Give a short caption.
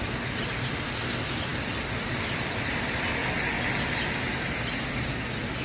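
Steady hiss of rain and car tyres on a wet street, with a low rumble beneath.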